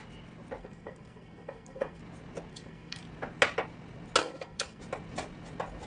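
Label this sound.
screwdriver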